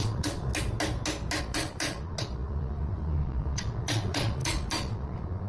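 Small hammer striking a 10 mm socket to drive a new pilot bushing into the end of a Nissan KA24DE crankshaft, metal on metal. A run of about nine quick taps at roughly four a second, a pause of over a second, then about six more.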